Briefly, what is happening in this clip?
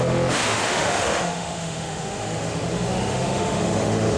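Red Roo 750X drum-style woodchipper running as a hardwood log is fed in.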